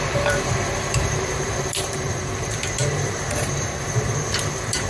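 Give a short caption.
Wooden chopsticks knocking lightly and irregularly against a stainless steel pot while pork pieces are stirred in heating water, over a steady low hum.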